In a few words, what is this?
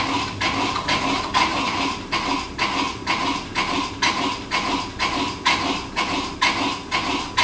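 ceiling fan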